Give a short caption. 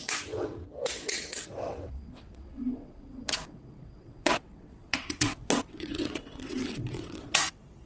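Small magnetic balls clicking sharply as they snap onto one another, many times in quick runs, with three longer stretches of scraping and rattling as strips and blocks of the balls are handled and pressed into place.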